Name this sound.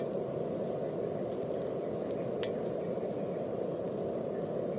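outdoor ambience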